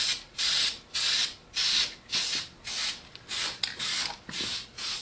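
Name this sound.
spray can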